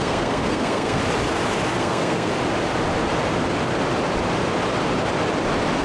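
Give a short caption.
Heavy storm surf of about 20-foot seas breaking steadily onto a rocky shore, a continuous roar of white water.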